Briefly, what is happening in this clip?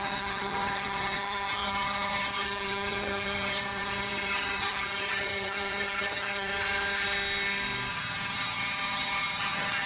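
CNC router spindle running at speed while its bit routes through an MDF sheet.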